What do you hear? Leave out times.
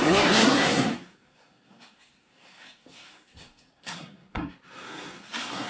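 Gear being handled and moved around a garage.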